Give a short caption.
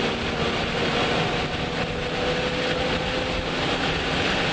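Lexus IS300's straight-six race engine under hard acceleration, heard from inside the cabin over road and wind noise, its pitch climbing slowly through a long pull.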